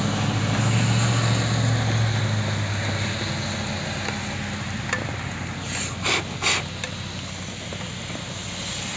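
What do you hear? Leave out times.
Steady hiss of heavy rain falling on a wet parking lot.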